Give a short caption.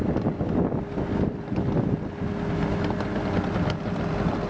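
Kubota V3307 3.3-litre four-cylinder diesel of a Bobcat T650 skid steer running, with wind buffeting the microphone.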